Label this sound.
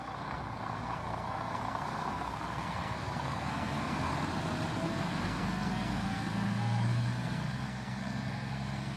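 truck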